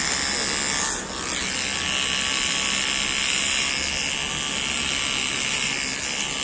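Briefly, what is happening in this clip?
A cordless electric razor running steadily, shaving off a man's beard.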